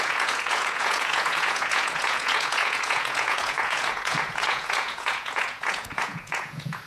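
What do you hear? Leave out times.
Audience applauding: the clapping breaks out all at once, holds steady.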